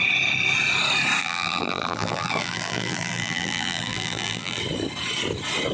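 Motorcycle engine running and wind buffeting the microphone while riding along a road, with a steady rumble throughout. A steady high tone sounds until about one and a half seconds in, then stops.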